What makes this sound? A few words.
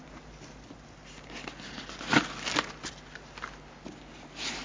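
plastic wrap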